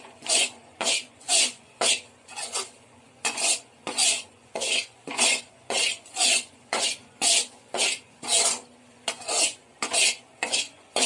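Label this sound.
stirring pan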